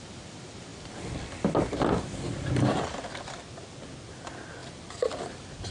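Plastic housing of a cordless chainsaw knocking and scraping on a tabletop as it is picked up and turned over. Two sharp knocks come about two seconds in, then a softer scrape, and one click later on.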